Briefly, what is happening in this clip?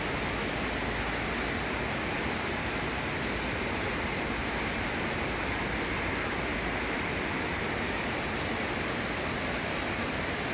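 Steady, even machinery noise of a bank of graphite-ore flotation cells running, their motors turning and the slurry churning.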